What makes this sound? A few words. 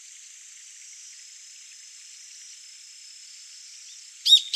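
bulbul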